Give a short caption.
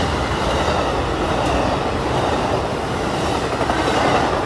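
Metra diesel commuter train moving along the tracks, its locomotive engine giving a steady low drone.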